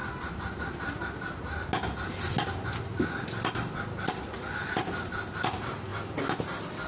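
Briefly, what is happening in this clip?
Heavy butcher's knife chopping on a wooden log chopping block.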